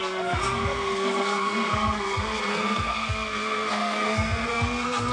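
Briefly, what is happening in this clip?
Sportbike engine held at high, fairly steady revs while the rear tyre spins and skids on the asphalt in a circling burnout.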